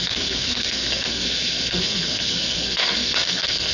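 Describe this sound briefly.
Loose plastic shrink-wrap on a cardboard tray crinkling and crackling as a kitten paws and climbs on it. Irregular crackles come in clusters.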